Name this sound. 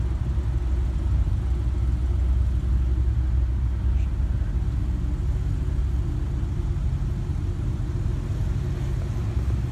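car engine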